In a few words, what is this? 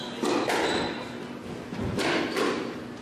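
squash ball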